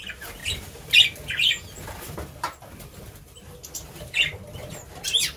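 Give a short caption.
Small aviary songbirds, finches and canaries, giving short scattered chirps, with a few bursts of wing flutter as they fly about.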